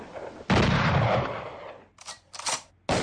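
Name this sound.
gunfire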